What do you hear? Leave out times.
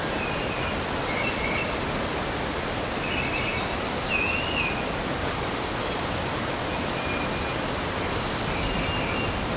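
Several birds calling over a steady, even hiss: short repeated chirps and whistles throughout.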